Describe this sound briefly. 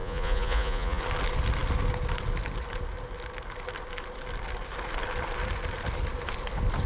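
Riding a bicycle on a gravel road.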